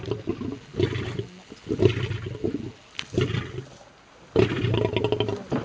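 Lion calling in a string of short, low calls, about one a second, with a longer call about four and a half seconds in.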